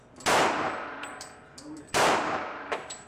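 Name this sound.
pistol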